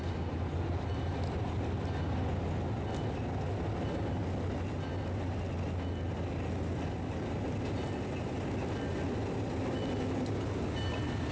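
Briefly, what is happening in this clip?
EMD SW8 switcher's two-stroke V8 diesel engine running steadily as the locomotive rolls slowly past at close range.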